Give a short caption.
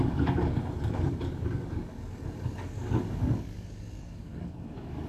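Diesel engine of a JCB wheel loader working as it pushes and spreads a pile of soil.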